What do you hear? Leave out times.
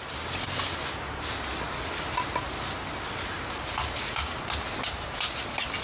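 A knife driven into an upright stick of firewood to split off kindling.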